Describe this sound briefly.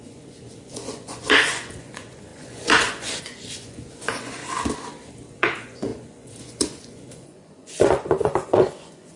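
Kitchen knife cutting on a bamboo cutting board. First come scattered sharp taps as grapefruit is sliced.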